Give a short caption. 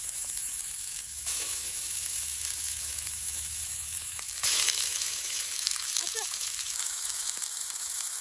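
Burger patties sizzling in hot oil in a new iron frying pan over charcoal.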